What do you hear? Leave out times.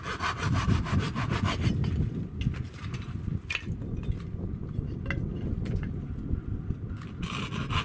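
Dry firewood being worked with a blade. First come scattered single sharp knocks of a hatchet striking kindling on a chopping stump.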